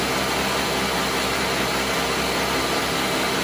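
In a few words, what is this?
blender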